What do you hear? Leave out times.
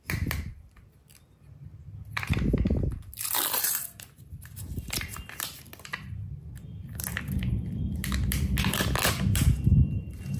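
Plastic candy packaging crinkled and torn open by hand.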